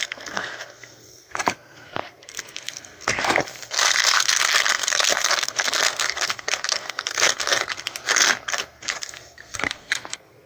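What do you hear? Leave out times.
Crinkling and tearing of a foil blind-bag wrapper as it is handled and opened. It comes in two long stretches, with a few short crackles between.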